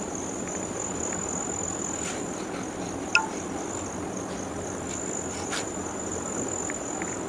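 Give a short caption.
Insects trilling steadily in a high, softly pulsing tone over a low background rumble, with a few sharp clicks.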